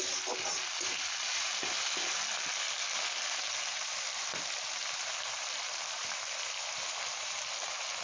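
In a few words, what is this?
frying food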